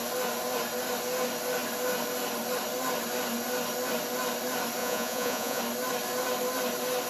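WantJoin commercial blender running on its juice program inside its closed sound-enclosure cover, blending watermelon and strawberries into juice. The motor gives a steady whir at a constant pitch.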